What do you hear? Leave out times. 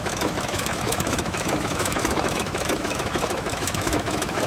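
A 1921 Millars 3 hp petrol sludge pump with an open crank, running steadily with regular knocking beats from the engine, while water gushes from the pump's outlet into a tub.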